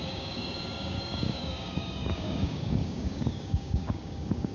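Electric stacker with a paper-roll clamp, its hydraulic pump motor whining while the mast lowers the clamped roll. The steady high whine falls in pitch after about three seconds, with scattered low knocks and clunks from the mast and clamp, more of them near the end.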